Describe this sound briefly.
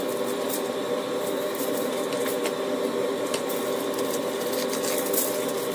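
Butter paper and aluminium foil being handled and rolled by hand, rustling and crinkling over a steady hum.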